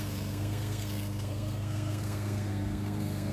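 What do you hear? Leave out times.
Gasoline walk-behind rotary lawn mower running steadily while cutting rough grass and weeds.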